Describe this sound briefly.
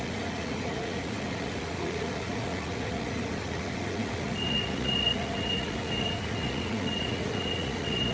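Electric train standing at an underground platform, a steady hum with several level tones.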